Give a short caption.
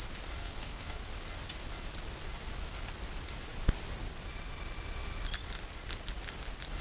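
Forest insects chirping in a steady, high-pitched pulsing trill.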